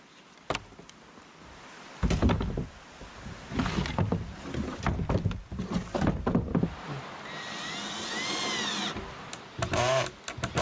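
Long wooden branches being handled: dragged, knocked and clattering against each other, with a rising-and-falling squeak and creaks of wood rubbing near the end.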